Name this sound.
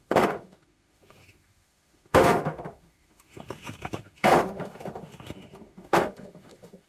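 knocking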